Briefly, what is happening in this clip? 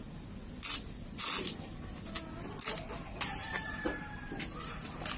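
Intermittent scraping and rasping as batter is spread thin in a metal kadai to make dapra.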